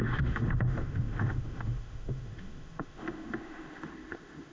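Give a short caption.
Underwater camera sound: low rumbling water noise with scattered clicks and knocks.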